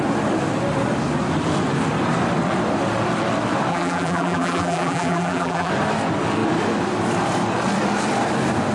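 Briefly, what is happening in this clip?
A pack of BriSCA F1 stock cars racing round the oval, their V8 engines running loud and unbroken as several cars pass together.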